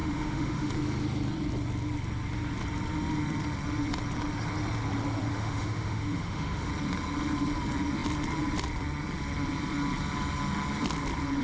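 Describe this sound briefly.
Steady, loud road and riding noise: passing car traffic and wind on a bicycle-mounted camera, with a constant hum underneath.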